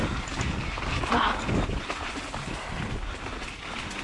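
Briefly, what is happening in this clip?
Mountain bike riding fast down a dirt singletrack: tyres rolling over packed dirt and leaf litter, with frequent knocks and rattles from the bike over bumps and wind rushing over the camera microphone.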